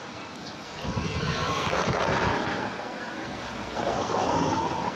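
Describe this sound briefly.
Tatra T3 tram set rolling slowly through a curved track junction, over a steady rumble of city traffic.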